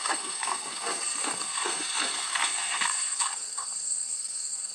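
A horse's hooves splashing through a shallow pond in a steady rhythm of about two and a half strides a second, fading out about three and a half seconds in as it leaves the water. Insects trill steadily in the background.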